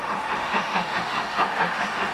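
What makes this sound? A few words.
steam train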